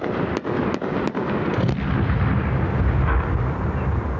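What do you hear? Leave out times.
Aerial firework shells bursting in quick succession: dozens of sharp bangs over a continuous din of overlapping bursts and their echoes.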